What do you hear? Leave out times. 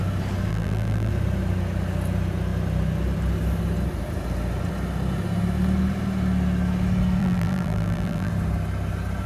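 Mercedes-AMG CLA 35's turbocharged 2.0-litre four-cylinder engine running at idle and low revs while the car creeps along slowly, still on its factory exhaust with the particulate filter fitted.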